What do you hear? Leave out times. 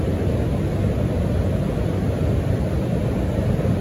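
Steady rushing roar of a boulder-strewn whitewater river rapid. A faint low hum rises out of it and fades a few times.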